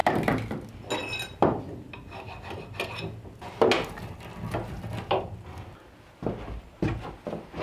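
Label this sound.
copper sink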